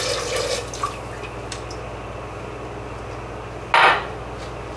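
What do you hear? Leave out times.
Ingredients going into an empty nonstick saucepan.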